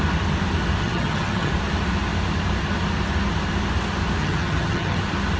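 Steady low rumble of drivetrain and road noise heard inside the passenger cabin of a Heuliez GX437 hybrid articulated city bus as it rides along.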